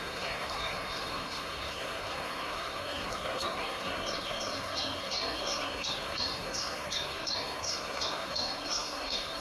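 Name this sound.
chirping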